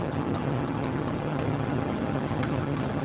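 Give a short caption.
Small irregular clicks and ticks of a small screwdriver and tiny screws against the metal frame of a 2.5-inch laptop hard drive as the screws are driven back in, over a steady low hum.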